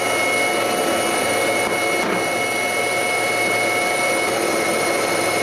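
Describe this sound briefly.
Steady helicopter turbine engine noise with several high, even whining tones.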